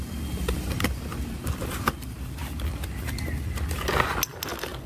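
A cardboard toy box being opened by hand, its flap pulled back and the packaging inside handled, giving scattered clicks and crinkles and a rustle about four seconds in. A steady low rumble runs underneath.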